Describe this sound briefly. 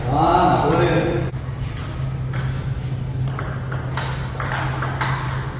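Table tennis rally: the ball clicks back and forth off the paddles and the table many times in quick succession.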